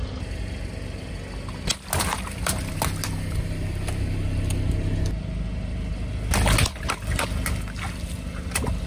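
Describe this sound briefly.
A car engine running slowly while balloons burst under it.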